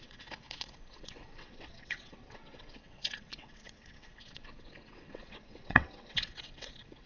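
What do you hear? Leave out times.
Close-up eating.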